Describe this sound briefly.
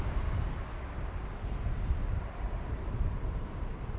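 Boeing 747-400 freighter's four GE CF6-80C2 turbofans during the landing rollout, a loud rushing jet roar over a deep rumble.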